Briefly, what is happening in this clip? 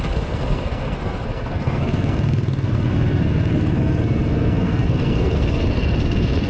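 Motorcycle engine running steadily on the move, with wind rushing over a helmet-mounted camera.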